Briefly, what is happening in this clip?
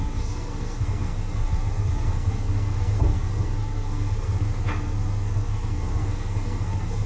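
A steady low hum throughout, with scattered knocks and clicks of dishes and utensils being handled on a kitchen counter.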